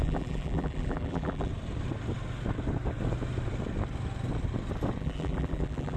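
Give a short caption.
Motorcycle under way on a road: its engine running steadily with road noise and wind buffeting the microphone.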